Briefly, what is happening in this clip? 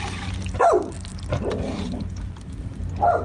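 Brown sugar caramelizing in hot oil in a large aluminum pot, hissing and sizzling in several bursts as a slotted metal spoon stirs and scrapes through it.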